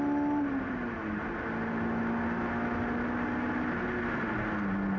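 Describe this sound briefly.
Honda S2000's four-cylinder engine at full throttle, heard inside the cabin through a Tanabe Medalion Touring exhaust and sport cat.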